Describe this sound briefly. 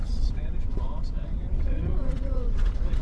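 Converted school bus driving, heard from inside the cab: a steady low engine and road rumble with the cab's fittings rattling and creaking.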